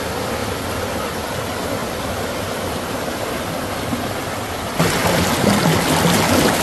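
Shallow mountain stream rushing over rocks: a steady rushing of water that becomes louder about four and a half seconds in.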